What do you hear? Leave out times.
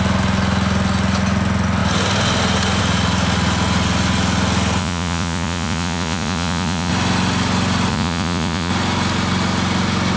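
Mametora HMD-B 7-horsepower walk-behind tiller's engine running steadily while the machine is driven along.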